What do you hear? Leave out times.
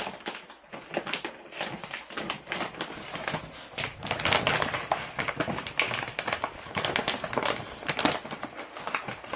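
Empty foil dog-food bag crinkling and crackling as a dog noses into it and paws it across a tile floor, a continuous rustle full of sharp crackles.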